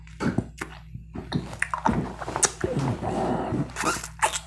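Close-up mouth sounds of sucking a Charms Blow Pop lollipop: a run of wet clicks and smacks, busier around the middle.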